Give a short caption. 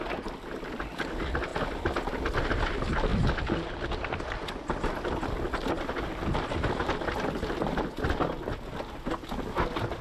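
Mountain bike rolling down a rocky dirt trail: tyres rumbling over dirt and rock, with a constant clatter of rattles and knocks from the bike over the bumps.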